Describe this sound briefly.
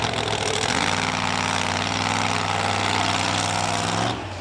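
Drag racing cars' engines revving up and down in repeated sharp blips, with stretches of steadier running and noise between.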